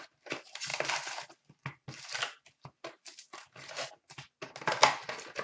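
Cardboard hobby box of hockey card packs being opened, with the foil packs slid out and set down in a stack on a glass counter: irregular rustling, scraping and light knocks, the loudest cluster a little past halfway.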